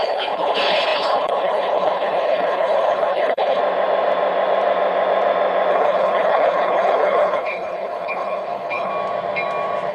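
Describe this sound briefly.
O-scale MTH model diesel switcher (an SW1500) running along three-rail track, its sound system playing a steady diesel engine rumble mixed with wheel and motor noise.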